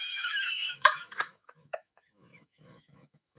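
A woman's laughter trailing off: a high, wheezing squeal for about a second, a few short gasping bursts, then almost nothing until a faint breath near the end.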